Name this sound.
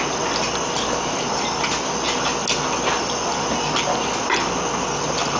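spoon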